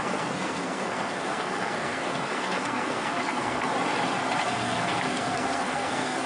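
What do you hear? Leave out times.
Steady running noise of a long Tri-ang or Lima model railway freight train, its wagon wheels rolling along the track.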